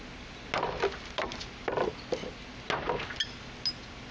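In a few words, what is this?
knife chopping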